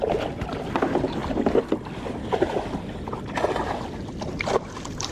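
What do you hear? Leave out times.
Wind buffeting the microphone and water slapping against a plastic kayak hull, with irregular splashes and knocks as a hooked bonito thrashes at the surface beside the kayak.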